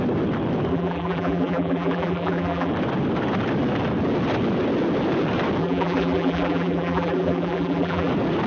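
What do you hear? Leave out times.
Loud, steady wind rushing over the microphone of a camera on a bicycle speeding downhill.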